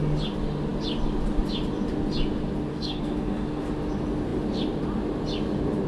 Ramallah - friday afternoon outside 1
first go! recorded on zoom H1
22 May, 15:39